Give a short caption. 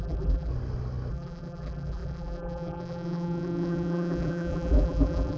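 A small fishing boat's engine being opened up.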